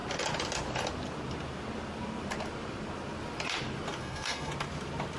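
Screwdriver and small screws clicking against the plastic bottom case of a Dell Inspiron 1525 laptop as screws are taken out. A quick cluster of light clicks comes about half a second in, then single sharp clicks, the loudest two about three and a half and four and a half seconds in.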